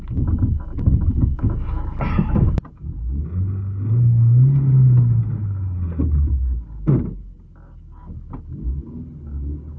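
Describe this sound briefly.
UAZ 2206 van's engine running as the van crawls over a rocky track, with rattling and knocking from the body.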